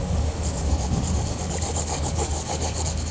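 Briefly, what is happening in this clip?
Pencil shading on paper: faint, quick back-and-forth scratching strokes.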